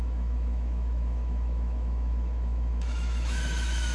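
A steady low hum, then about three seconds in a cordless drill starts with a whine, driving a three-quarter-inch self-tapping screw through a steel lazy Susan turntable plate into a wooden board.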